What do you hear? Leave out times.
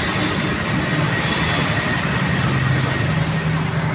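Steady background rumble and hiss with a low hum running under it, with no distinct events.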